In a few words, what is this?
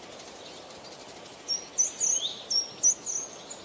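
bird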